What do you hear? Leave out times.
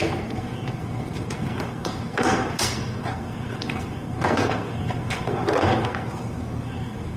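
Plastic door trim panel being pulled off a truck's front door, its retaining clips popping loose: a series of sharp snaps and knocks.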